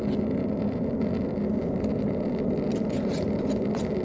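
Steady roar of a camping stove burner under a cooking pot, with a metal spoon scraping and clicking against the metal pot several times as rice is stirred.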